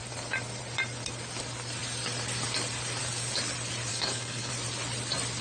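Shrimp and vegetables sizzling in curry in a pot while a slotted spatula stirs them, giving sharp, irregular scrapes and taps against the pot over a steady low hum.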